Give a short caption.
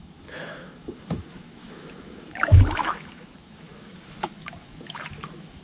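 Kayak paddling on calm, shallow water: irregular paddle splashes and drips.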